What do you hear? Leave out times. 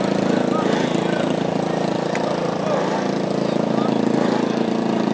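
KTM 300 two-stroke dirt bike engine running at a steady idle, its pitch holding level.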